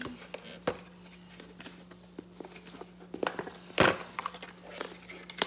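Handling noise from a Dash Express griddle being turned over and tried for its latch: scattered clicks and taps on its plastic shell, with one louder knock about three and a half seconds in.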